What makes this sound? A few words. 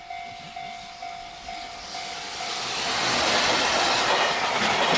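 freight train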